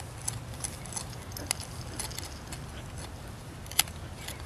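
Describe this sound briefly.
Bark River Bravo 1.5 knife point carving into a wooden bow-drill hearth board.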